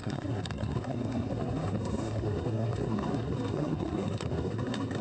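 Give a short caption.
Car interior while driving slowly: a steady engine hum and tyre and road noise heard through the cabin, the engine note rising and falling gently with speed.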